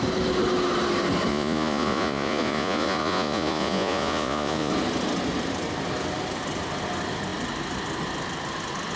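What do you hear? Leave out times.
Tram running on its rails: wheel-on-rail rumble with a motor whine that comes and goes.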